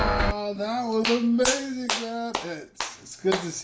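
A low voice holds and slides between a few notes, with sharp snap-like clicks about twice a second, opened by a short burst of noise.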